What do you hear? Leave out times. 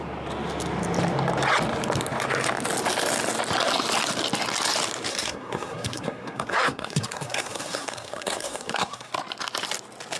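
Plastic wrap and foil trading-card packs crinkling and rustling as packs are handled and pulled from a cardboard card box.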